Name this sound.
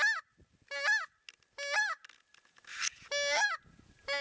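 goose call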